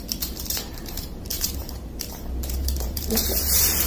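Clear plastic protective sheet on a diamond painting canvas crinkling and crackling as it is handled and smoothed flat by hand, with a louder rustle of the plastic near the end.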